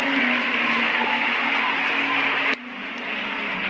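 Audience applauding in a large crowd. The applause drops off suddenly with a click about three quarters of the way through, leaving quieter crowd noise.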